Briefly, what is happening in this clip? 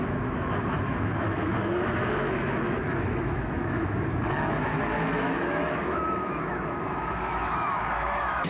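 Monster truck engines running loud and hard, with crowd noise behind.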